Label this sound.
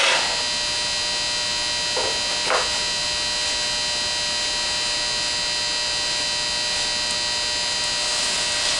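rasp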